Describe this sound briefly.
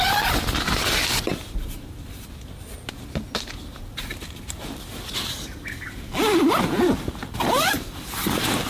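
A zipper pulled in a run of quick strokes, in two bouts.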